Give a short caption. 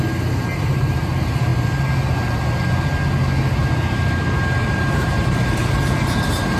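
Caltrain double-deck passenger coaches rolling past at close range.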